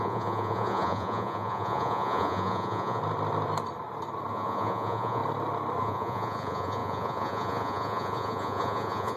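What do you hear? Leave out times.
Farmall Cub's four-cylinder flathead engine running steadily shortly after a cold start.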